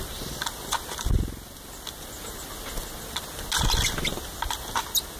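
Great tits and a blue tit at a plastic bowl of oat flakes: scattered sharp taps and clicks of beaks pecking and feet on the plastic, with low thumps as birds land, the loudest about a second in and another cluster around three and a half seconds in.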